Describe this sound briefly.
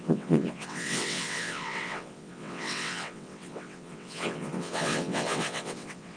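Water lapping and sloshing against a fishing kayak's hull, with a few knocks and rubbing from gear being handled aboard.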